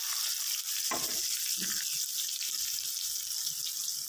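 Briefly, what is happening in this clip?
Oil sizzling in a wok as dried red chillies, curry leaves, onion and garlic fry, with scattered knocks of a spatula.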